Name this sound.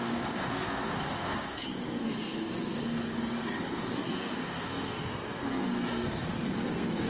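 vehicle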